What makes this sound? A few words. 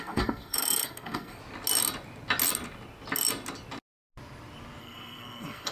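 ratchet wrench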